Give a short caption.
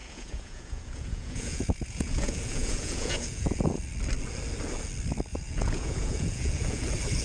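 Mountain bike ridden fast down a dirt trail: continuous tyre rumble and wind on the microphone, with frequent knocks and rattles from the bike over bumps and landings.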